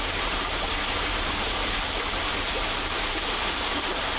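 Shallow stream water flowing steadily: an even, continuous rush with no separate splashes.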